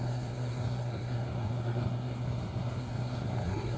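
Diesel engines of tractors and a backhoe loader running steadily, a low, even drone.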